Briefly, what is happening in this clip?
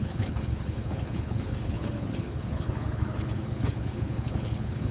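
Diesel locomotive running along the line, heard close from the side: a steady, loud low engine drone with the rumble of wheels on the rails.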